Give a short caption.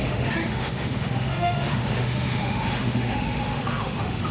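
Small pickup truck engine running at low speed, heard from its open cargo bed, with motorcycles close by and people talking.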